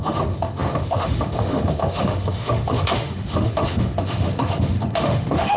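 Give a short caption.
Telescopic boom gate arm being pulled out at its joint, the inner section sliding inside the outer one with a run of rapid, irregular scraping and clacking.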